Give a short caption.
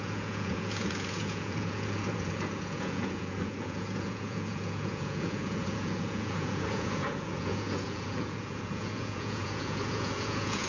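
Engine of a railway track-laying machine running with a steady low drone, with several brief hisses and a couple of sharp knocks.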